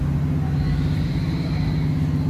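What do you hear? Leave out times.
Krisbow bench drill's electric motor running steadily with a constant hum.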